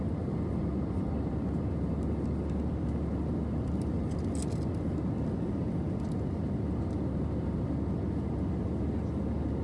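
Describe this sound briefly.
Cabin noise inside an Airbus A320-214 with CFM56-5B engines: a loud, steady rumble of the engines and rushing air.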